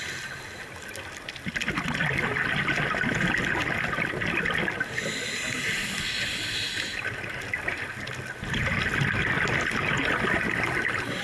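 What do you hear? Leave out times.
Scuba diver breathing through a regulator underwater: about five slow breaths, a hiss of inhaled air alternating with a long bubbling rush of exhaled air.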